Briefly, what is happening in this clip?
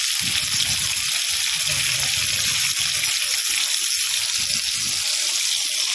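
Flour-coated Indian mackerel deep-frying in a pan of hot oil, a steady high sizzle.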